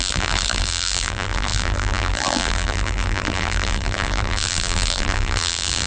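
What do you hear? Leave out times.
Irregular rustling and scraping from hands-on work, with a few sharp knocks.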